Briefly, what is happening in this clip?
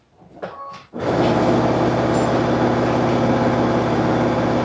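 Electric sewing machine stitching steadily around the edge of fabric. After a short pause with a few light clicks while the fabric is turned at a corner.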